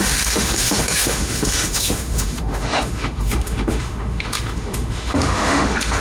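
Eating at the table: a metal spoon and chopsticks clicking and scraping against ceramic bowls, with chewing noises, in a string of irregular light clinks. The sharpest clinks come about five and a half seconds in and just before the end.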